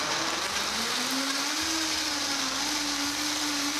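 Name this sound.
blender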